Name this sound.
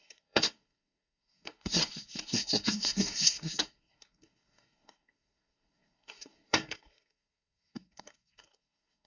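plastic bottle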